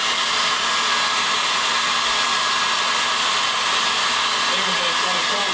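Handheld hairdryer running steadily, blowing hot air down onto the sugar topping of a crème brûlée.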